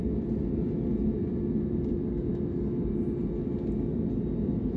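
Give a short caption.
Steady low rumble with a constant hum inside an airliner cabin, while the wing is de-iced.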